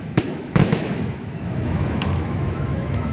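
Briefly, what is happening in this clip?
Fireworks display: aerial shells bursting overhead with about six sharp bangs.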